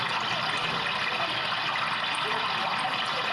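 A person gurgling water in the throat into a microphone, giving a continuous, loud, rushing bubbling with no pauses.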